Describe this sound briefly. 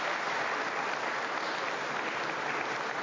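A large seated audience applauding: dense, steady clapping.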